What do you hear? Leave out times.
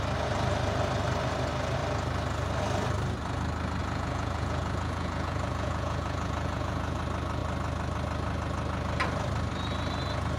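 Sonalika Worldtrac 60 RX 4WD tractor's diesel engine running at a steady speed while the tractor works its front loader.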